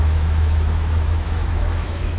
Keelung, Taiwan - Train traveling through
Train traveling through, Sony PCM D50 + Soundman OKM II
台北市 (Taipei City), 中華民國